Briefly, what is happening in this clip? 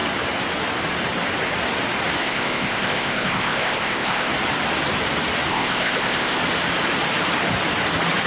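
Steady hiss of heavy rain falling on floodwater, slowly growing louder.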